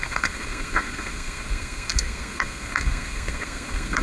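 Plastic clicks from handling a handheld MaxiScan MS309 OBD-II code reader while it is restarted: a scattering of faint clicks, then two pairs of sharper clicks in the second half.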